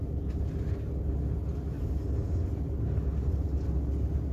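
Steady low rumble of a train carriage, heard from inside, with a faint even hum over it.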